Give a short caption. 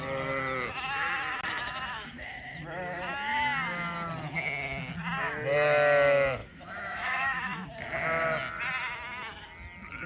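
A flock of sheep bleating: quavering calls one after another, some overlapping, high and low voices mixed.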